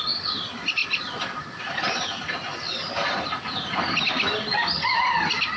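A myna chirping and whistling in short sliding calls, broken by quick runs of sharp clicking notes about a second in and again around four seconds in.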